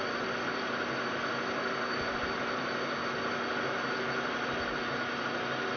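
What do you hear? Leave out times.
Emco V13 metal lathe running at steady speed with a steady hum and whine, taking a light finishing pass on a steel shaft.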